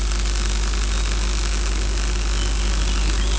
Soundscapes > Urban
Electric noise & hum of an overhead power line in the countryside; birds in the background. Le bourdonnement et le grésillement d'une ligne à haute tension, dans la campagne bourguignonne. Des oiseaux chantent dans le fond.